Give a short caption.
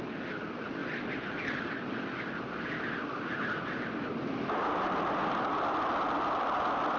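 Tornado winds picked up by a surveillance camera's microphone.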